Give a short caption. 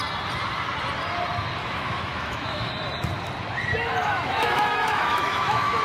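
Indoor volleyball play in a big multi-court hall: the ball being struck and players moving on the court, under a steady din of players' calls and spectator chatter.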